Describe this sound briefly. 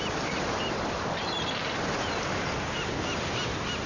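Ocean surf washing steadily on a beach.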